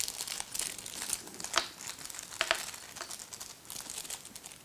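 Small clear plastic parts bag crinkling faintly as fingers work it open, with a few sharper clicks about two to three seconds in.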